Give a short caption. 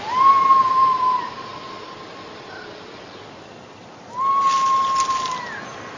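Woodland nature-sound bed.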